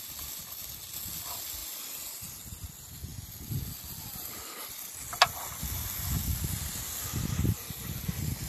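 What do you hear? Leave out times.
Wilesco D21 model steam engine running.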